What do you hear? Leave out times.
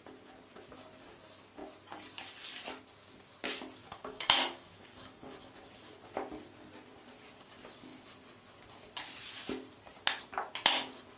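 Metal bench scraper scraping across a wooden tabletop and through soft bread dough, in irregular strokes and knocks, along with hands kneading the dough on the table.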